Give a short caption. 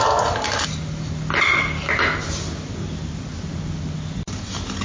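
Foam-board puzzle pieces handled and slotted together by hand.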